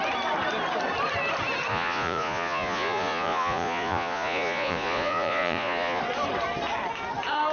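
A crowd of onlookers chattering, many voices overlapping with no single clear speaker.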